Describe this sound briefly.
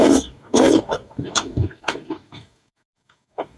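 Close-miked eating sounds: biting into and chewing a soft boiled cabbage leaf.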